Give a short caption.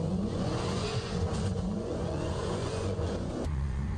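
Dodge Challenger Hellcat Redeye's supercharged 6.2-litre Hemi V8 accelerating hard, heard from inside the cabin. It climbs in pitch again and again as it pulls through the gears.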